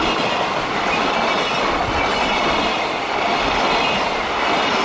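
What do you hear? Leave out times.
Freight train of container flat wagons rolling past close by, the wheels clattering steadily over the rail joints.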